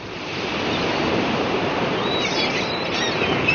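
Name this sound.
sea waves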